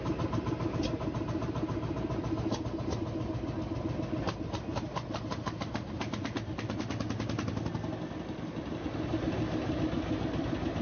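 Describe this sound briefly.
Vintage Landini hot-bulb (testa calda) tractor engine running with a steady, rapid pulsing beat.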